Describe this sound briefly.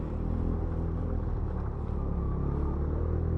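Suzuki GS 150SE motorcycle's single-cylinder four-stroke engine running steadily while riding.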